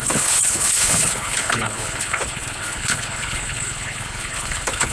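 Small boat's engine running steadily as a low, rapidly pulsing rumble, with a few short clicks on top.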